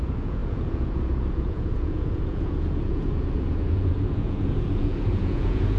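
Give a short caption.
A concrete mixer truck running at the kerb.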